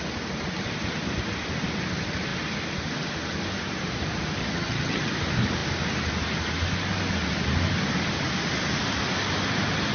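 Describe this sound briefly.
Heavy rain falling steadily in a storm, a constant hiss, with the low end rising and falling in rumbles now and then.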